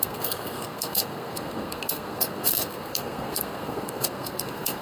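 Box cutter slitting the seals and plastic wrap on a cardboard smartphone box, with the box turned in the hands: faint, irregular small sharp clicks and crackles, about a dozen in all.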